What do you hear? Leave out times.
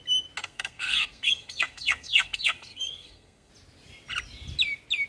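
Javan myna singing hard.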